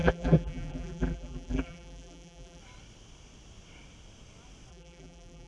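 Water splashing and knocking at a handheld camera held by a man swimming one-armed through a river pool. A few sharp splashes in the first two seconds, then only a faint steady hiss.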